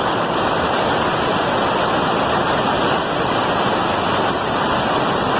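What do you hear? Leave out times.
Whitewater rushing over and around boulders in a rocky river cascade, a steady, unbroken rush of water.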